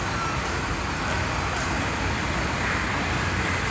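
Steady traffic rumble with a faint hiss, with no single vehicle standing out.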